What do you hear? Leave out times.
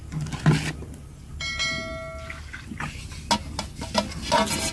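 Scattered clinks and knocks of metal pans and a metal serving tray being handled while flatbreads are dipped in melted butter and stacked.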